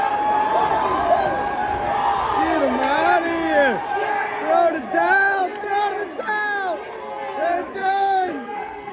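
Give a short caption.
Ringside boxing crowd in a hall shouting and yelling, many voices overlapping at once.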